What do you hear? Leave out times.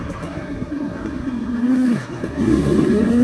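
Dirt bike engine running with throttle bursts.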